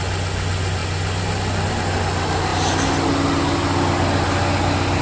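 Subaru Outback's engine idling steadily, a low even hum, with a second steady hum coming in about two and a half seconds in.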